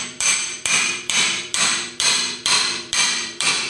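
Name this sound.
hammer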